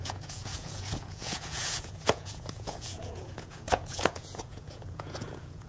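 Hands handling a Blu-ray/DVD combo case and its slipcover: light rustling and scraping with a few sharp clicks spread through, as the paper booklet is worked back into the case.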